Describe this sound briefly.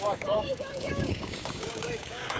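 A group of road cyclists setting off: scattered sharp clicks of cleats snapping into pedals and freewheels ticking, with the riders' voices chattering over it.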